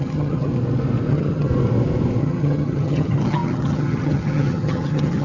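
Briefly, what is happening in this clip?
Sliced ribeye with peppers and onions sizzling steadily in a cast iron skillet as it is stirred, over a constant low hum.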